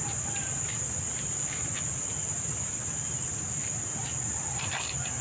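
Steady high-pitched insect chorus over a low steady rumble, with a few faint clicks about five seconds in.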